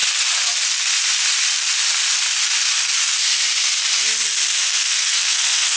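Food sizzling in a hot pan, a loud, even hiss. A brief faint voice sounds about four seconds in.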